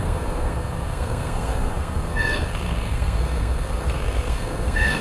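Honey bees buzzing steadily in the air around an open hive, loose from a freshly opened package of bees.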